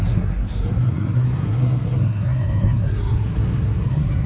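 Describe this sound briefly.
Semi truck's diesel engine droning inside the cab at highway speed, with steady tyre and road noise.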